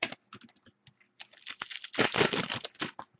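A stack of 2011 Prestige football trading cards being flipped through by hand: a string of light clicks and snaps as the cards slide off one another, with a longer, louder rustling scrape about one and a half seconds in.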